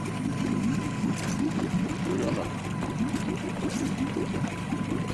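Boat's outboard motor running steadily at slow trolling speed.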